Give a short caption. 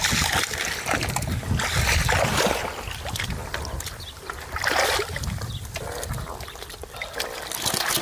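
Shallow muddy water splashing and sloshing as a plastic mesh basket is swept and dragged through it to scoop up fish, in repeated uneven strokes with water streaming off the basket.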